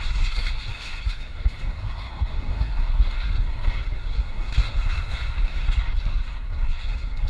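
Yamaha motorcycle riding slowly across a steel-decked suspension bridge: a steady low engine rumble under a constant clatter of the tyres and the metal deck.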